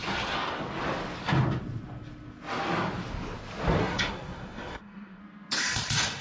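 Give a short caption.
Clatter and a few knocks of work on the bus body.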